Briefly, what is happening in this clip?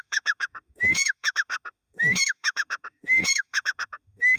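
Grey francolin (dakhni teetar) calling.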